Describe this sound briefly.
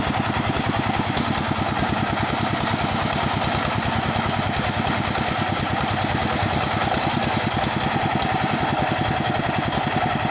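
Engine-driven portable circular sawmill (serkel) running steadily while it rips a kapok (randu) log into planks.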